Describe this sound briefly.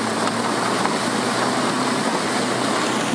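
Off-road 4x4's engine running under load, its pitch rising and falling repeatedly as the throttle changes, under a constant rush of tyre and terrain noise.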